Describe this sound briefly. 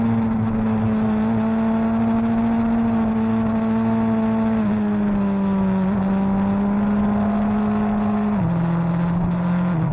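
Suzuki GSX-R1000's inline-four engine running under load while the bike is ridden through corners, its pitch drifting gently up and down with the throttle.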